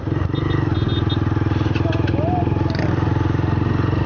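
Motorcycle engine running at a steady speed as the bike is ridden along the road, heard from on the bike, with rapid, even firing pulses and no change in pitch.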